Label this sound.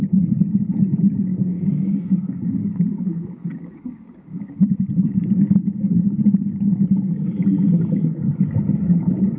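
scuba bubbles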